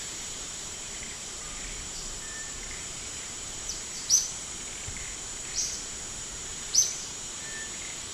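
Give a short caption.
Wildlife ambience: a steady, high-pitched insect drone.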